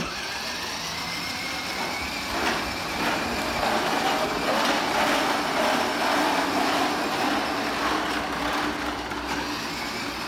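Battery-powered children's ride-on toy motorbike running: a small electric motor whirring, with a faint rising whine early on, and hard plastic wheels rolling and rattling over a tiled floor, a little louder in the middle.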